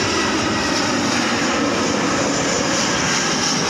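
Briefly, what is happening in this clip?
Jet airliners passing low overhead on landing approach, one after another. The first one's engine noise is loud with a slowly shifting whine.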